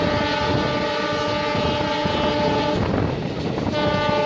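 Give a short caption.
Passenger train running at speed, with rushing air and the clickety-clack of the coach wheels on the rails. The WDM3A diesel locomotive's horn sounds faintly a couple of times.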